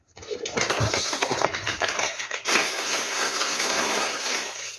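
Plastic food packaging crinkling and rustling continuously as it is handled and folded.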